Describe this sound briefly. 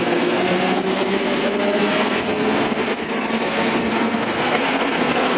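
Metro train pulling out of an underground station, its electric traction motors whining as it gathers speed.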